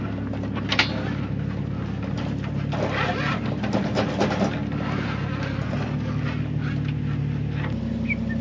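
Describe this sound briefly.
Cable being pulled through under the solar panel racks, with rustling and scraping, over the steady hum of an engine running.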